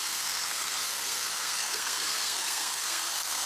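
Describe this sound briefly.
Steady hissing outdoor ambience of a city park, with faint distant bird chirps.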